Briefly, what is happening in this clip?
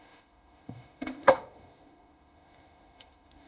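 A Global chef's knife and hands working a red bell pepper on a wooden cutting board.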